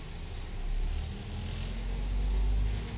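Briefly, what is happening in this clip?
A Volvo B9TL double-decker bus, with its Euro 3 Volvo D9A six-cylinder diesel, heard from the upper deck while it is under way: a steady low engine rumble with road noise.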